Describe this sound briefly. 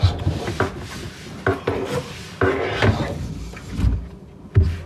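Handling noises under a kitchen sink: irregular knocks, bumps and rubbing as a gloved hand works the garbage disposal's power cord around the unit. The disposal itself is not running.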